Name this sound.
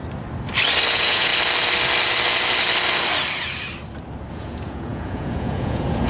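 power drill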